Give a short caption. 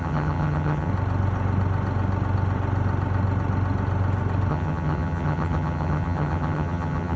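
1963 Flxible Fishbowl bus's engine idling steadily.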